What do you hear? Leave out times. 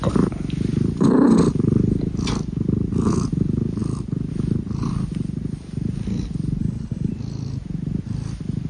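Domestic cat purring steadily and quietly while it is stroked.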